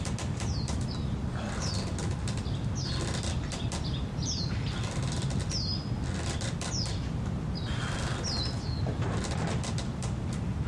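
A bird calling over and over with short, high, falling chirps, about one a second, over a steady low background rumble, with scattered faint clicks. A brief louder low thump comes near the end.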